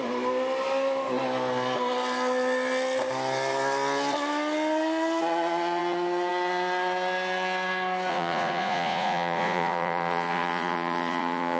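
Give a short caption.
2013 Formula 1 cars' 2.4-litre V8 engines running at high revs, the pitch climbing through the gears and falling away as the cars brake and pass.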